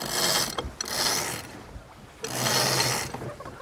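Lines running through blocks and a sheet winch as a roller-furling jib is unrolled: three separate hauls, each under a second long, with short pauses between.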